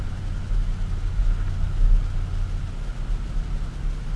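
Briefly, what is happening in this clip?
Audi SQ7's 4.0 TDI V8 diesel and tyre noise heard inside the cabin: a steady low drone while the car slows from about 70 to under 40 km/h, with a faint steady whine above it.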